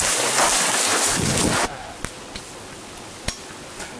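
A loud, even hiss-like noise that cuts off suddenly about two seconds in, leaving a quiet background broken by two sharp clicks.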